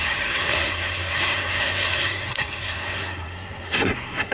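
Rustling and crackling of sweet potato vines and dry roots being handled, with a sharp click past halfway and a louder snap about four seconds in.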